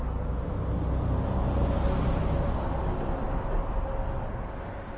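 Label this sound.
car passing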